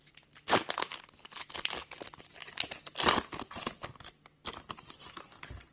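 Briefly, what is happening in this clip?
Foil wrapper of a 2021 Panini Diamond Kings trading card pack being torn open and crinkled by hand: a run of rustling rips.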